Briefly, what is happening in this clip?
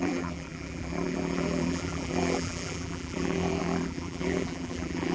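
Onboard sound of an off-road dirt bike racing a rough woods trail, its engine revving up and falling off again and again as the rider shifts and throttles through the ruts, with rattling from the bike over the bumps.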